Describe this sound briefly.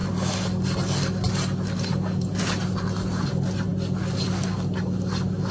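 Pastry brush swept quickly back and forth over the oiled bottom of a metal baking pan: a run of soft rubbing strokes, over a steady low hum.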